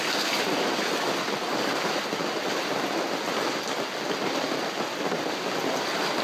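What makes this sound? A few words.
floodwater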